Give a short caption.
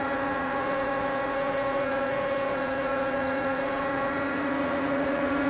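Cox .049 two-stroke glow engine on a model aircraft running steadily at high revs in flight: a loud, high-pitched buzz with small wavers in pitch, over a rush of air.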